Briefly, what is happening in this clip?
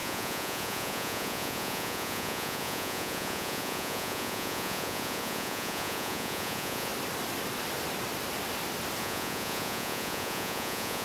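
Whitewater rapids rushing, a loud, steady, unbroken noise of churning river water.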